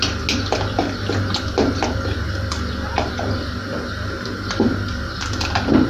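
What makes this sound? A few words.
spoon stirring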